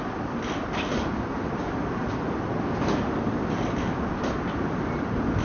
Hures-la-Parade, France - Tempest
This is the night I was almost died. In a terrible tempest, temperature falled to -13°C. I was sleeping outside because of the hiking, it was not intended to be so hard. Here is the moment in the first barn I found, after the tempest.
6 March, 05:30